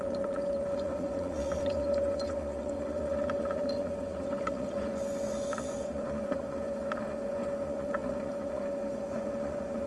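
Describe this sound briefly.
Underwater ambience from a diver's camera: a steady mechanical hum over a low rumble.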